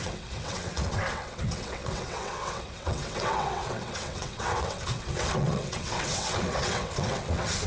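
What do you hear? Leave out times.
Light bare-knuckle sparring on foam mats: heavy breathing and panting with bare feet shuffling and scattered thuds of footfalls and blows.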